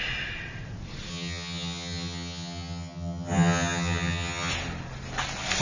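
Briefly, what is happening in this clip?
A man's deep yogic breathing: long breaths through the nose.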